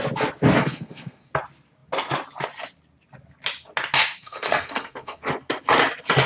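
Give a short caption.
Cardboard and plastic packaging of a hockey card box being handled and unpacked by hand.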